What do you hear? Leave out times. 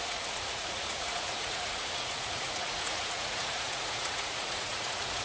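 Steady rain: an even hiss of falling rain with many fine drop ticks, unchanging throughout.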